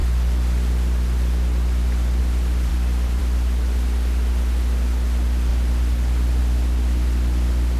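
A steady low hum with a faint even hiss over it, unchanging throughout, with no distinct events.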